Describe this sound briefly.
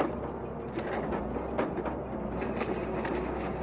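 Forestry harvester's diesel engine running under load with its hydraulics working, while the Naarva EF28 felling head grips thin hardwood stems. The blade shears them with frequent sharp cracks and snaps of wood and branches.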